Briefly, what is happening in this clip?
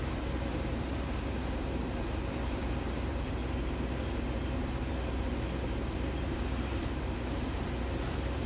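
A water pump's engine running steadily, with the rushing hiss of a high-pressure water jet from a hose blasting into wet sand.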